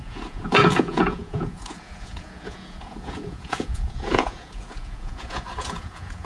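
A metal hand tool scraping and picking old cork filler out of the bottom of a leather shoe, in irregular scrapes and clicks, the loudest about half a second in and again about four seconds in, with a sharp click near the end.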